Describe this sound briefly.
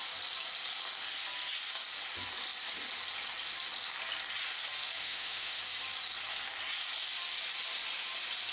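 Rohu fish steaks frying in hot mustard oil in a kadai.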